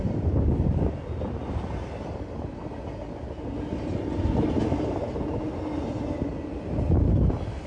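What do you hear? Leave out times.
BNSF double-stack container train's well cars rolling past, wheels clacking over the rail joints in a steady rumble.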